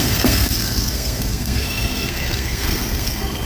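Hot mustard oil sizzling steadily in a kadai after a rolled egg omelette has been fried in it, with a few light clicks of a metal spatula against the pan in the first half second.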